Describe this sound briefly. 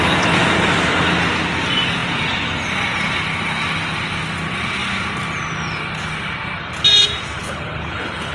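A motor vehicle passing.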